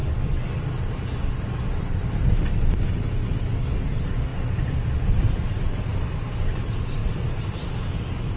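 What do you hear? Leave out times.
Bus engine and road noise heard from inside the moving bus's cabin: a steady low rumble.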